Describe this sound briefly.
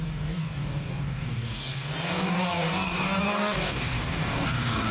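Rally cars at full speed on a dirt stage: the first car's engine revs hard and shifts gear as it passes, with a steady hiss from the tyres on the loose surface.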